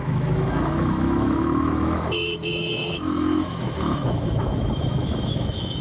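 Royal Enfield Bullet motorcycle riding in traffic, its engine running under a steady low rumble of engine, wind and road noise. A vehicle horn honks about two and a half seconds in: a short blast, then a longer one.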